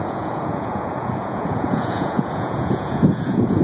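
Wind on the microphone outdoors: a steady rushing noise with irregular low buffets, growing slightly louder.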